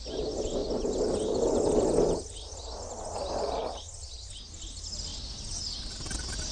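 Many small birds chirping rapidly and continuously in short high notes. In the first half, a muffled rushing noise swells up twice and fades.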